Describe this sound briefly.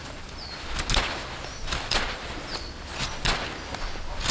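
Knife shaving a green wooden stick.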